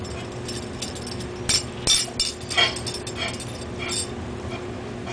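Metal spoon clinking and scraping on a tile floor as two cats lick soft food off it, with a cluster of sharp clinks between about one and two and a half seconds in.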